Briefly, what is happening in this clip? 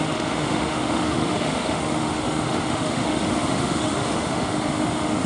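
Engines of motorised wooden fishing boats running steadily under way, a constant drone with a low steady hum through it.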